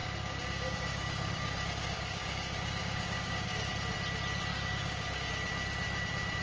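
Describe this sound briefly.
Dutch level-crossing warning bells ringing on and on, over the low steady running of a car engine idling at the lowered barriers.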